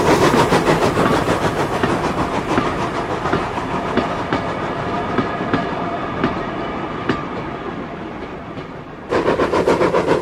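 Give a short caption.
Dapol O gauge Terrier tank locomotive and its freight wagons running on Peco O gauge track.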